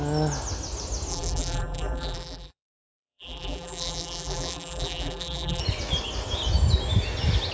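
Woodland songbirds singing in high trills and chirps over a low rumble on the microphone, with footsteps thudding as the walker moves down the path. The sound drops out completely for under a second about two and a half seconds in.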